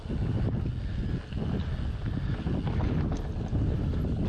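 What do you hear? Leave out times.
Wind buffeting the microphone during a mountain-bike ride, over a steady low rumble with frequent short knocks and rattles from the bike on rough ground.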